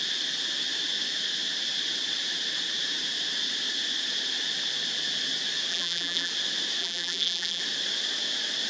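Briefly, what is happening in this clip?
Steady, unbroken chorus of insects in the forest canopy, a continuous high-pitched drone that holds the same level throughout.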